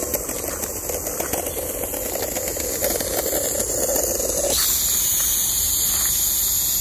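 Live-steam model of a New South Wales C38 class steam locomotive running slowly, with a steady hiss of steam. About four and a half seconds in, a louder, higher-pitched steam hiss starts, holds for nearly three seconds, then cuts off suddenly.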